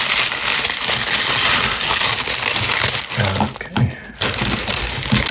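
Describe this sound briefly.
Tissue paper crinkling and rustling as it is handled and pulled out of a box.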